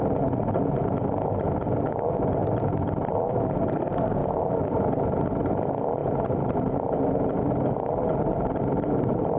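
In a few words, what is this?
scooter engine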